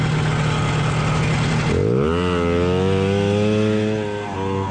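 Snowmobile engine running hard while riding, heard from on board, with rushing wind noise. About two seconds in, the engine note climbs sharply as it revs up, then holds high with a brief dip near the end.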